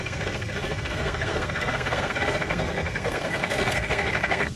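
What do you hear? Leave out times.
Electric motor and gear drivetrain of a scale RC rock crawler whining steadily as it crawls over wood mulch and onto rocks.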